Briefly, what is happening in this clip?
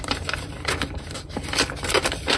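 Origami paper rustling and crinkling as hands fold and crease it, with irregular sharp crackles all through.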